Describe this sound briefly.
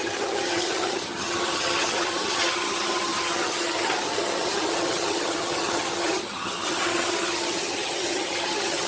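Power sanding of a wood and epoxy resin surface with a motor-driven sanding disc.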